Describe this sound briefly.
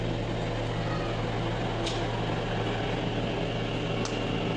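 Electric cotton candy machine running steadily.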